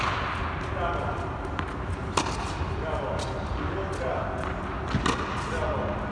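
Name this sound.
tennis ball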